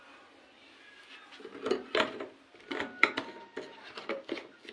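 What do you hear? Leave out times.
Plastic laundry-product bottles and tubs being handled.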